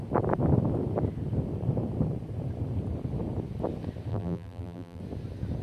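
Wind buffeting the microphone, an uneven low rumble, with a few brief sharper sounds over it.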